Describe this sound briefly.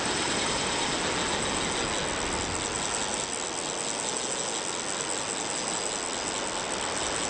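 Steady roar of breaking surf.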